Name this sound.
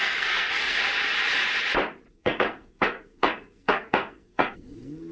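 car engine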